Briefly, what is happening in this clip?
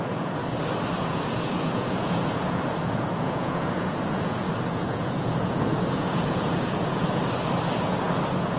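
Heavy surf breaking over a rock ledge and streaming off it in gale-force wind: a steady rush of churning water.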